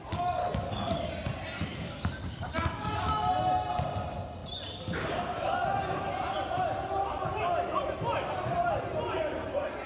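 Basketball bouncing on a hardwood gym floor amid players' voices and shouts, echoing in a large gymnasium.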